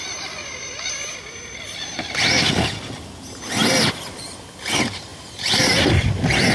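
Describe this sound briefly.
Traxxas TRX-4 Bronco RC crawler's electric motor and gear drivetrain whining in short stop-start bursts as it crawls over soil and clods, the pitch rising and falling with the throttle.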